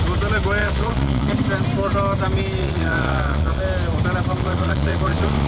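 Auto-rickshaw engine running steadily with a low rumble, heard from inside the open cab, with a man's voice talking over it.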